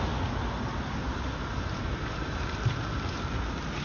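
Street traffic: a van and cars driving along a town road, giving a steady rush of tyre and engine noise.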